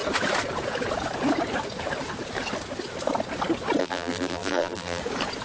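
Close-up eating noises: chewing a mouthful of noodles and octopus, with irregular clicks of metal chopsticks and a spoon against the bowl over steady restaurant background noise.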